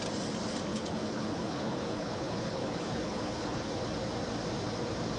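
Steady rumble and rush of air in an airliner cockpit, with the landing gear just selected down and extending into the airstream on approach. There is a faint click about half a second in.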